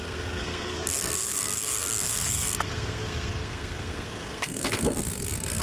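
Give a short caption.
Boat's outboard motor running steadily while a salmon is played on rod and reel.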